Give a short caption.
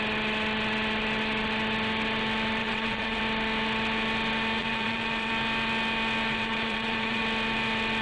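Zenoah G29RC two-stroke gas engine of a Mongoose RC helicopter, heard close up from on board, running steadily at flight revs.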